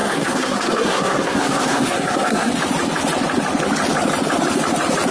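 Engine of a hand-tractor rice-paddy plough running steadily at idle, with a rapid, even beat.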